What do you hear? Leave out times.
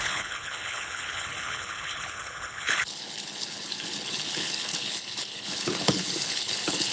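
Chicken drumsticks sizzling as they fry in a stainless steel pan, turned and stirred with wooden spatulas that scrape and knock against the pan.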